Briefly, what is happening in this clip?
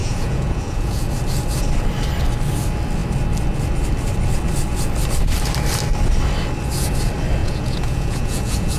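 Small paintbrush scrubbing and stroking paint onto a wooden sign: soft, scratchy rubbing strokes.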